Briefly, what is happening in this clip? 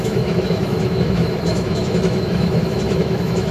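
1957 Blackstone 350 automatic washer running steadily with its stainless tub spinning: an even motor and transmission hum with a steady tone in it.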